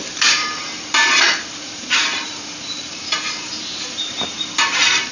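Chopped onion and garlic sizzling in olive oil in a small pot, broken by about five short scraping strokes as the garlic goes in and is stirred.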